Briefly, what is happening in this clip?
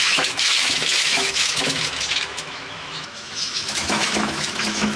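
Cut slices of sour fruit pouring out of a plastic basket onto a heap: a dense clatter of many small pieces landing.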